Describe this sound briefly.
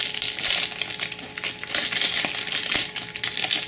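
Clear plastic shrink-wrap crinkling and crackling continuously as it is peeled and crumpled off a stack of trading cards, with a few duller knocks of the handling in between.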